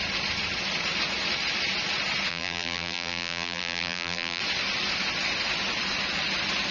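Vertical band sawmill running: a steady hum from the drive with an even, continuous noise from the moving band blade.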